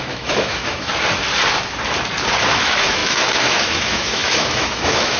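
Foil-faced bubble-insulation windshield sunshade crinkling and rustling as it is unfolded and shaken open by hand, in uneven swells.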